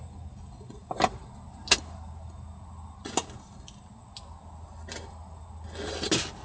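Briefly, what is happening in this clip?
Irregular light clicks and knocks, about eight of them.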